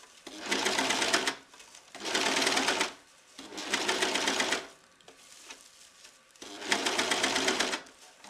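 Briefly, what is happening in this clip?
Household electric sewing machine stitching along the raw edge of coarse burlap, which is being finished with an overlock-type stitch.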